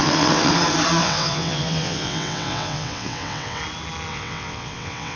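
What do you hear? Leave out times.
Quadcopter drone's motors and propellers whirring at take-off while it carries quite a bit of payload.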